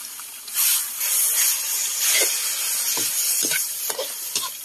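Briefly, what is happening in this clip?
Greens and sliced beef sizzling as they are stir-fried in a large steel wok, with a metal ladle now and then clanking and scraping against the pan.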